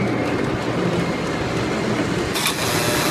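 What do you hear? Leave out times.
Model electric trains running on metal track, a steady whirring rumble.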